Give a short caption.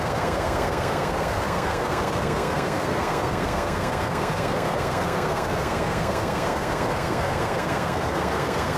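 Shallow river running over a gravel and stone bed: a steady, even babble of water.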